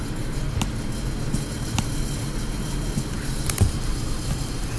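Steady low rumble with a few sharp clicks and knocks, about three, spread through, from a recording device being handled and set in place.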